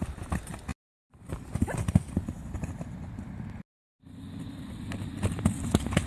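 Hoofbeats of a bay cob mare cantering over grass and jumping low cross-pole fences, a run of irregular dull knocks. The sound drops out briefly twice, about one second and three and a half seconds in.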